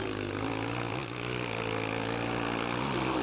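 Dirt bike engine running at fairly steady revs under load on a steep climb, its pitch wavering slightly.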